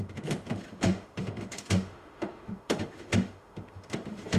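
Snips clicking against the aluminium lugs of a Samsung RS21 fridge evaporator as they grip and twist the lugs away from the defrost heater element: a run of short, irregular metallic clicks and taps.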